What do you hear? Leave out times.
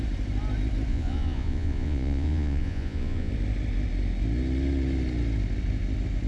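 Sport motorcycle engine running at low speed, with wind rumbling over the microphone.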